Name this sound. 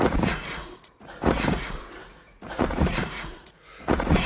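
trampoline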